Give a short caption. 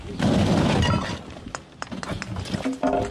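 Large cardboard boxes being pulled open, bent and folded flat, an irregular rustle and scrape of cardboard with sharp knocks and clatter of loose items shifting.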